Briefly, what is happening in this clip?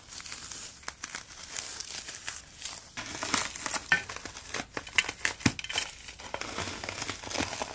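Fingers crushing and breaking paste-coated dry floral foam: dense, crisp crackling and crunching.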